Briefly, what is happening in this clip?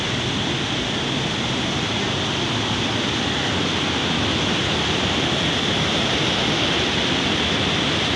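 Waterfall pouring into whitewater rapids over a rocky creek bed: a loud, steady rush of water.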